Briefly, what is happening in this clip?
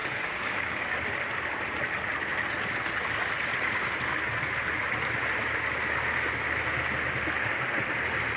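Steady rushing and splashing of water at a water-driven Persian wheel: the canal current running under the wheel and streams of water pouring from its lifted buckets.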